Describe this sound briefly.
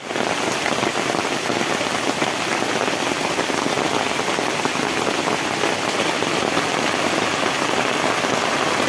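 Heavy rain falling steadily, a dense even patter of rain on the ground.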